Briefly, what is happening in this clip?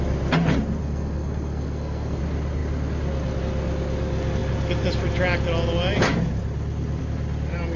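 John Deere 450 crawler loader's engine running steadily while its backhoe hydraulics are worked.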